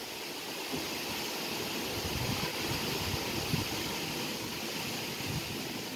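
Storm gusts rushing through the trees in a steady hiss, with wind buffeting the microphone in irregular low thumps.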